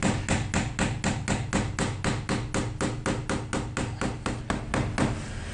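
Screwdriver tip tapping on the metal can of a stuck spin-on motorcycle oil filter: light, sharp taps, about four a second, which stop about five seconds in. The taps are driving the seized filter counterclockwise to loosen it.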